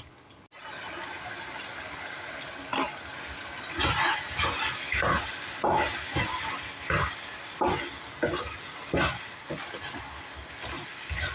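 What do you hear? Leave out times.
A wooden spatula stirring minced meat, diced potatoes and peas in a metal pan.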